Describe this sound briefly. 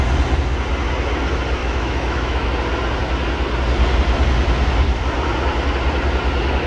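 Subway track geometry car standing at a platform with its onboard machinery running.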